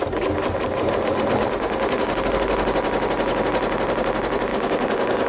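Domestic sewing machine stitching at a steady, fast pace while free-motion quilting along a ruler, a rapid, even needle rhythm that starts at once and stops near the end.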